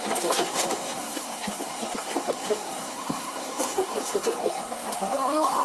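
Hen clucking quietly in strings of short, quick clucks, with two sharp clicks about half a second in.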